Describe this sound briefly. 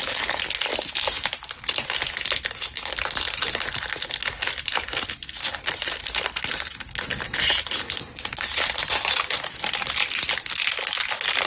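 Foil wrapper of a Magic: The Gathering Kaldheim Set Booster pack being torn open and crinkled by hand, a dense run of crackling that goes on for most of the stretch.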